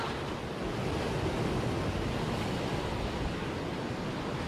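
Sea surf breaking and washing over shoreline rocks: a steady rush of water.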